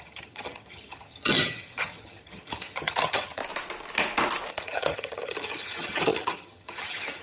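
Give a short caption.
Clicks, crackles and knocks of a thin clear plastic acetate egg mould being handled and pressed.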